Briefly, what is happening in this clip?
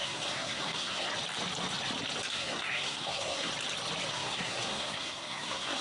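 Water trickling and splashing, with many small clicks and knocks throughout.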